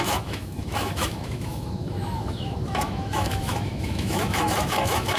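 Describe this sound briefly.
Hand pruning saw cutting into the woody trunk of a mustam bonsai with quick back-and-forth strokes.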